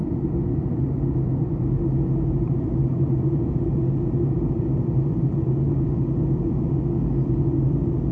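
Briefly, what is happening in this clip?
Steady cabin drone of a Boeing 737 MAX 8 in the climb, heard inside the cabin by a window: its CFM LEAP-1B engines under power together with air rushing past the fuselage, a low, even rumble.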